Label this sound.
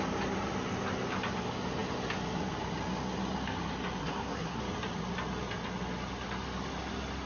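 backhoe engine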